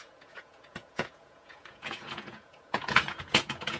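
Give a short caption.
Hard plastic toy boat parts being handled and set down on a workbench.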